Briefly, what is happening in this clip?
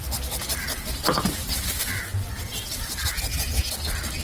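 A kitchen knife slicing and paring the spiky rind of a young jackfruit: crisp cutting and scraping with small clicks.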